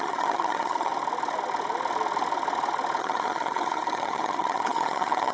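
Tractor engine idling steadily.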